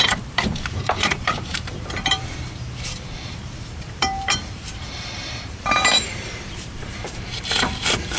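Metal parts clinking and tapping as the front axle shaft and its seal are worked by hand in the steering knuckle: a scattered series of light clinks, with one short metallic ring about four seconds in.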